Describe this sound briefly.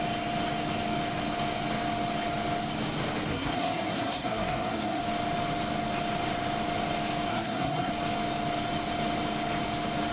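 Factory machinery running steadily.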